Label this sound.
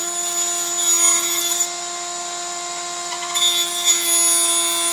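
power tool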